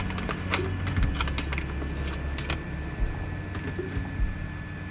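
Light clicks and taps of small resin scale-model parts, the kit's wheels, being handled. The clicks come thick in the first few seconds, then only now and then.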